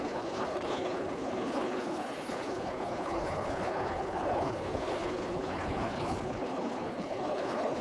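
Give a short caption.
Freight train cars rolling past in a steady loud rumble of steel wheels on rail, clicking over the rail joints.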